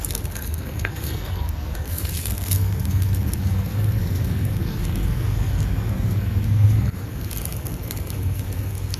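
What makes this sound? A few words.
cooking pot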